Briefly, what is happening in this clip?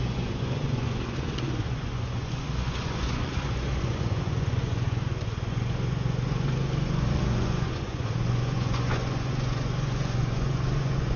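Motorcycle engine running at low speed, easing off and picking up again several times, with street noise around it.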